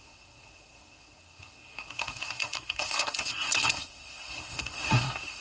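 Small plastic clicks and taps from an eyeshadow palette and makeup brush being handled, starting about one and a half seconds in, with one sharp click about three and a half seconds in and a duller knock about a second later.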